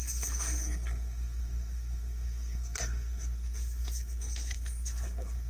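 Die-cut stickers handled and flipped through by hand: soft paper rustling at first, one sharp click about two and a half seconds in, then a few light ticks, over a steady low hum.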